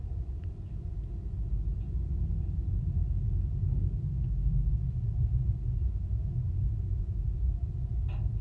Kaliningrad, Russia, metallic bridge
contact microphones on abandoned bridge, low frequencies
Kaliningradskaya oblast, Russia, 8 June